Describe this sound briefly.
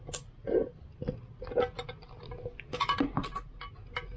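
Plastic wrapping crinkling and tearing, with light clicks and knocks from handling a trading-card tin as it is unwrapped and opened.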